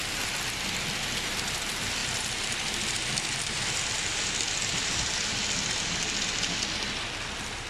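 H0-scale model freight train running over the track and a steel bridge, its wheels on the rails making a steady hissing rush. It fades near the end as the last wagons pass.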